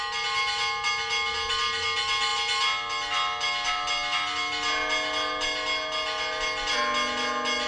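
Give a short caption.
Russian Orthodox church bells ringing in a peal, several bells of different pitches struck in quick rhythmic succession.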